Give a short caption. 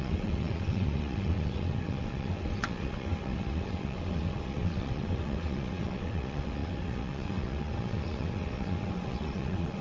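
Passenger train running.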